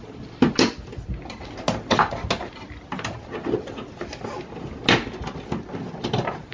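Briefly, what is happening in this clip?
Irregular clicks, taps and knocks from power cables and plastic wire-tie clips being handled and pressed into place inside a metal desktop PC case.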